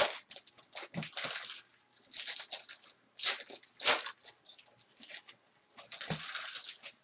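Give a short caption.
Foil trading-card pack wrappers being torn open and crinkled by hand, in a string of irregular crackling rustles with short pauses between them.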